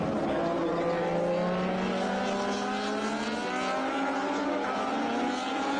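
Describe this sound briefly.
Several Moto2 race bikes, with Triumph 765 cc three-cylinder engines, running hard on the circuit. Their engine notes climb through the gears and fall away as they pass, many of them overlapping at once.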